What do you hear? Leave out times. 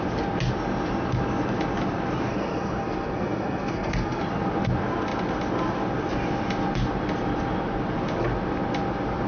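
Baseball trading cards being flipped through in a stack by gloved hands.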